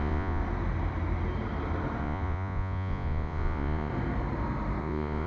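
Steady low rumble of a train at a station platform, with a dense wash of station noise over it.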